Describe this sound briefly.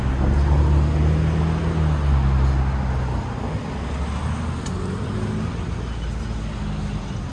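Street traffic: the engines of passing motor vehicles over a steady road rumble.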